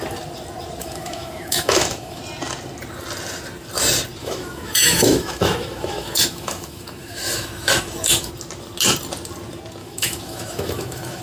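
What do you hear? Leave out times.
Close-up mouth sounds of eating chicken curry by hand: chewing and wet lip and finger smacks, short and irregular, a few of them loud. A faint steady hum lies underneath.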